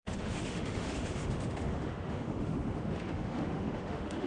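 Strong gusty wind buffeting the microphone on a moving motorcycle: a dense low rumble with scattered sharp crackles, cutting in abruptly just after the start.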